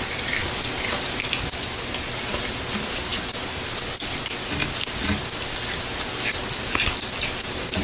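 A cat chewing and biting on a strand of dental floss: faint, irregular little clicks and mouth smacks.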